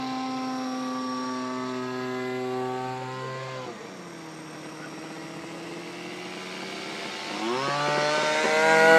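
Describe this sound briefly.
PAW .19 model diesel engine of a flying RC plane, running as a steady buzzing whine whose pitch and loudness rise and fall as the plane passes.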